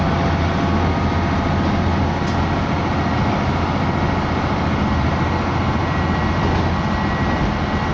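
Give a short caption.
A diesel railcar heard from inside the cabin while under way: a steady engine drone over the running noise of the wheels on the rails.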